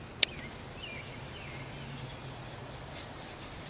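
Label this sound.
puppy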